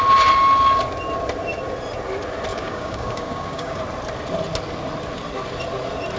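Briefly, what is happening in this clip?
Model garden-railway train running along its track: a steady drone from the locomotive's motor and gearing, with occasional clicks of the wheels over the rails.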